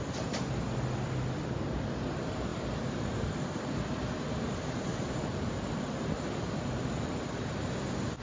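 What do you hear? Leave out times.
Buffing wheel spinning at about 3,000 RPM with a knife blade held against it to buff the burr off the edge: a loud, steady whir with a low motor hum.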